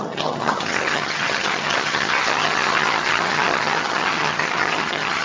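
Audience applauding: many hands clapping at a steady level, dying away near the end.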